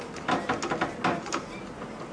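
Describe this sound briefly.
Irregular light metallic clicks and taps of a screwdriver and small screws against a steel computer case while a motherboard is being screwed down.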